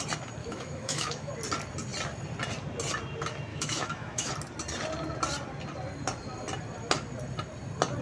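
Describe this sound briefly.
Spatula clinking and scraping against a kadhai while stirring badi (sun-dried lentil dumplings) frying in hot oil.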